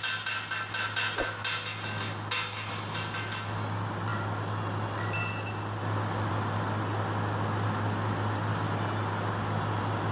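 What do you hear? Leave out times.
Stick (arc) welding on a steel-tube hand trolley frame with a small portable arc welder.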